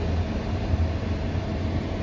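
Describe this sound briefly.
A car driving slowly, heard from inside the cabin: a steady low rumble of engine and road noise with a faint constant hum.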